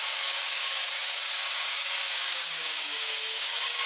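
Angle grinder fitted with a 14-tooth Lancelot chainsaw-chain carving disc, running and roughing into a block of ash: a steady motor whine over a dense rasping noise of chips being torn out. The motor's pitch dips slightly about two and a half seconds in, then recovers.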